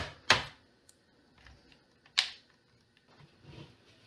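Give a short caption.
Plastic snap clips of a laptop's bottom cover popping loose one after another as it is pried off with a plastic guitar pick. About a dozen sharp clicks and snaps come at irregular intervals.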